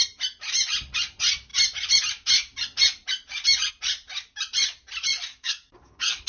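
Yellow (lutino) Indian ringneck parakeet giving a rapid string of harsh squawks, about four a second, which breaks off briefly near the end and then starts again.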